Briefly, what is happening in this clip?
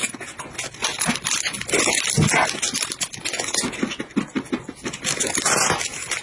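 Crinkling and tearing of small plastic snack wrappers being ripped open by hand, in a run of irregular crackles, mixed with noodles being slurped.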